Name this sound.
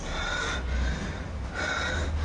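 breathing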